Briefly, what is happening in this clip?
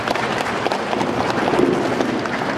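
Audience applauding, a dense patter of many hands clapping.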